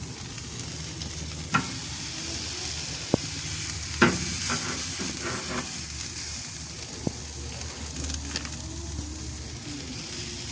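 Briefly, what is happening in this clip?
Wagyu steak pieces sizzling on the grate of a hot charcoal grill, the hiss building as more pieces go down. Sharp clicks from the metal tongs striking the grate come now and then.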